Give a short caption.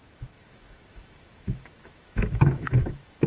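Dull knocks and taps, heard underwater through a GoPro's waterproof housing, as fish in a wire minnow trap bump against the camera and the mesh.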